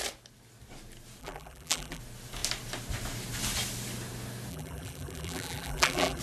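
Rustling and scattered light clicks and knocks of small objects being handled, over a steady low hum.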